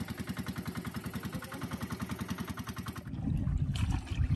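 Boat engine running with a steady rapid thudding, about eleven beats a second; it cuts off about three seconds in. Water splashing follows as a fishing line is hauled hand over hand into the boat.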